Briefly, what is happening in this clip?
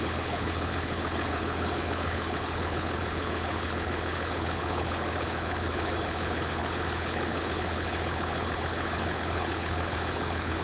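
Cummins inline-six diesel engine, a takeout engine on its first test run, idling steadily.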